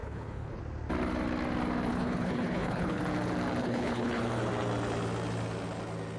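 Bell 412EPi helicopter's four-blade main rotor and twin turboshaft engines running: a steady low hover sound, then much louder with a steady whine as it passes directly overhead about half a second in, fading away near the end.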